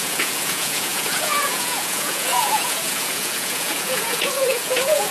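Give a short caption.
Steady downpour of rain falling on a gravel yard and wet pavement, with a few sharp taps of drops close by.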